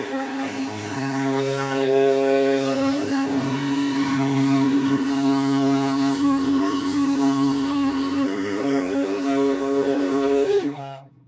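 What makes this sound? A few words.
ship whistle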